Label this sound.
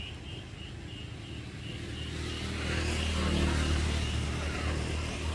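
vehicle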